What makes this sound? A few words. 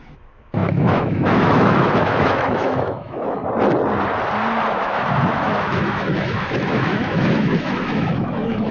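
wind noise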